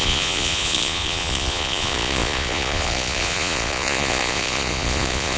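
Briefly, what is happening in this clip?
Wind buffeting the microphone over the sound of the sea washing against a concrete breakwater, with a heavy, uneven low rumble from the gusts.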